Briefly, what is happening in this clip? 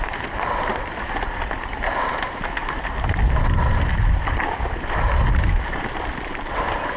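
Wind buffeting the bike-mounted camera's microphone over the rumble of a mountain bike rolling along a rocky dirt trail.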